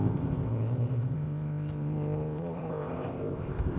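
Nissan GT-R's twin-turbo engine accelerating hard, its note climbing steadily for about three seconds and then dropping away near the end.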